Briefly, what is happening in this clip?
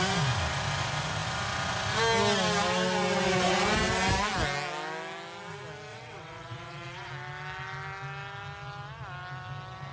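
Tuned 116cc underbone drag motorcycle at full throttle.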